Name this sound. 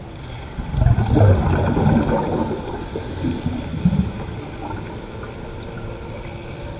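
scuba bubbles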